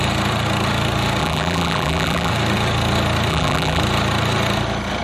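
Bridgeport milling machine running with a resharpened end mill cutting aluminum: steady motor hum under the hiss of the flutes cutting. It cuts off suddenly near the end.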